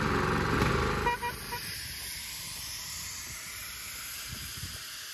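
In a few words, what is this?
miniature locomotive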